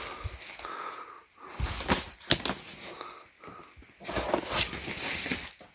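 Rummaging through clutter: rustling and crinkling with light knocks and clicks as bags and objects are handled and moved about, and a louder knock near the end.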